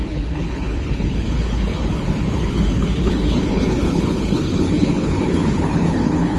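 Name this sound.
freight train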